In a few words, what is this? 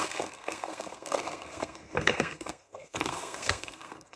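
paper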